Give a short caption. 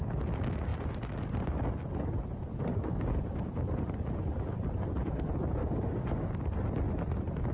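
Loud wind buffeting the microphone held out of a moving train's open doorway, over the steady running rumble of the LHB passenger coach on the track.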